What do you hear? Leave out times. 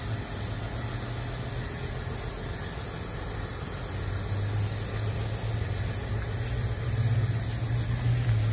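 A low engine hum over a faint steady hiss.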